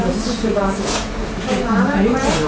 Sackstraße, Graz - cafe, konditorai König, Graz